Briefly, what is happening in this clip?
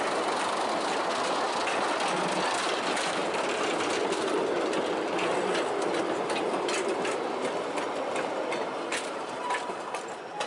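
Narrow-gauge slate wagons of a gravity train rolling past with no locomotive: a steady rumble of iron wheels on the rails with irregular clicks and clatter over the rail joints.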